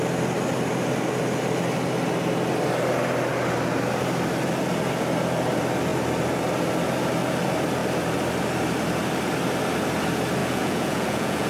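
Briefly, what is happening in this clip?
Pitts biplane's piston engine and propeller running steadily in flight, heard from inside the cockpit under a constant rush of air.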